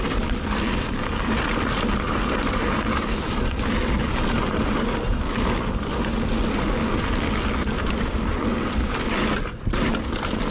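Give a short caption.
Mountain bike riding over loose dirt and gravel.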